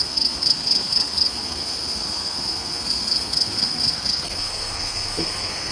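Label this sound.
insect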